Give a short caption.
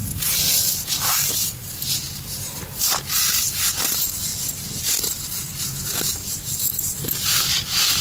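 Hands squeezing and crumbling pressed baking soda chunks into loose powder. The sound is soft, dry crunching and crackling in quick, irregular succession, with a few sharper cracks and a faint hiss of powder sifting.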